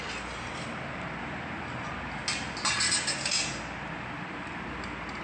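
Metal clinking and scraping on a stainless-steel plate as watermelon pieces and the steel tube cutter are handled, in a short cluster about two and a half seconds in, over a steady background noise.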